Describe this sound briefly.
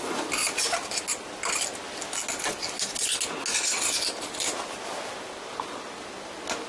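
Metal lathe chips being raked and picked off the workpiece and toolpost with a thin metal hook. The sound is an irregular run of light metallic scratches, clinks and jingles.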